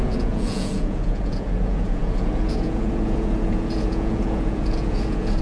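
JCB backhoe loader's diesel engine running steadily, heard from inside the cab while the machine is driven. A brief hiss comes about a second in, and a steady whine joins at about two and a half seconds.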